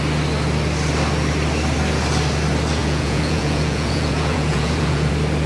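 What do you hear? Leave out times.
Radio-controlled stock trucks racing on an indoor dirt track, heard faintly over a steady low hum and hiss of the hall.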